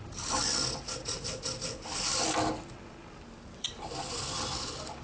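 Petoi Bittle robot dog's small servo motors whirring in three short spells as it moves its legs between poses, with rapid clicking in the first spells and its feet tapping on a wooden tabletop.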